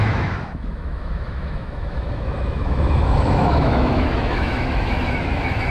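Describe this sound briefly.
Two fast trains passing in turn, each a loud rush of wheel and air noise.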